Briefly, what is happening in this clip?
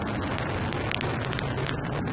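Jet engines of three fighter jets flying past in tight formation.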